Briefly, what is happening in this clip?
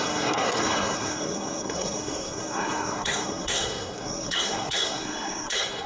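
Rubbing and rustling as rock-wool insulation strips are handled and pressed flat.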